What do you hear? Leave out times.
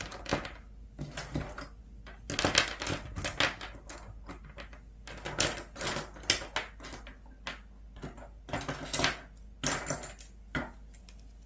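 Plastic ballpoint pens clattering against each other and the tabletop as they are picked through and laid out in rows: repeated bursts of clicks and rattles.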